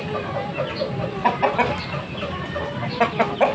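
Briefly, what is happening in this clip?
Game chickens (Asil and Shamo) clucking in short calls, with scattered sharp taps.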